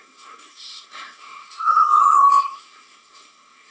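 African grey parrot vocalising: faint, quiet chatter, then one loud whistled note about two seconds in that slides slightly downward and lasts under a second.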